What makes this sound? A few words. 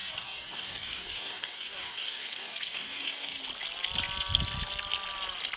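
farm bird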